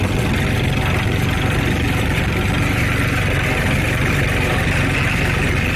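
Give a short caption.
An old diesel tractor's engine running steadily while it pulls a tine cultivator through the soil.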